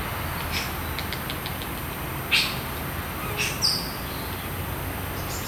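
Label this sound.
bird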